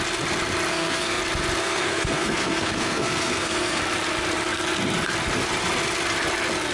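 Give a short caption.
Tecnam P92 Eaglet's Rotax 912 flat-four engine running steadily at low ground power.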